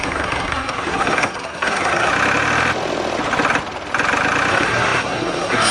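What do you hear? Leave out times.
Insects chirring steadily.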